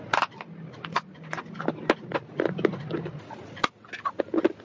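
Close-miked crunching of dry clay pottery being bitten and chewed: many sharp, irregular crackles and snaps.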